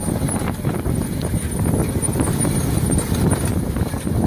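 Indecar Guerrera 1352 pull-type fine-grain seed drill working through a field: its row units and press wheels rattling and clattering in a dense, irregular patter of knocks.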